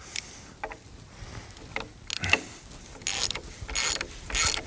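Socket ratchet wrench driving a 5/8-inch lag bolt up into a wooden beam: a few faint clicks at first, then from about two seconds in regular bursts of ratchet clicking, one burst roughly every half second to second, stroke after stroke.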